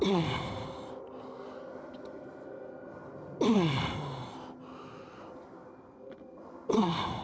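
A man's forceful, strained exhalations, each ending in a groan that falls in pitch: three of them about three seconds apart, the breathing of someone pushing through heavy lifting repetitions.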